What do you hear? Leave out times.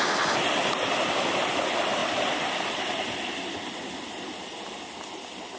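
O gauge model LNER A4 Pacific running with DCC steam sound: simulated steam exhaust with the train's wheels rolling on the rails.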